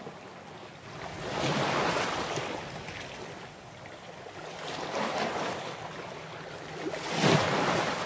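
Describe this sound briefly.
Small sea waves washing onto a sand-and-pebble beach.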